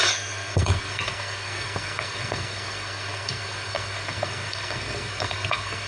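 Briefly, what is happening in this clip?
Hammer striking a steel drift bar to tap a taper roller bearing race home on the output shaft of a Land Rover LT76 transfer box.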